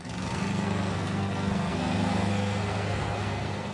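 Riding lawn mower's small engine running at a steady speed, coming in abruptly just after the start.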